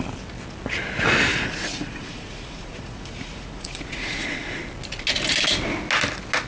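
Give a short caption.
A paper booklet cover being folded in half by hand: a faint click, soft rustles of the sheet sliding.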